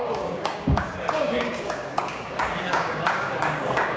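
Scattered, irregular hand claps from a small audience over low background chatter, with one low thump about a second in.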